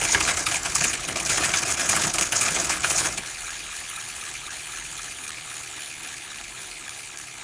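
Rapid mechanical clicking and rattling, loud for about the first three seconds, then dropping to a quieter steady hiss.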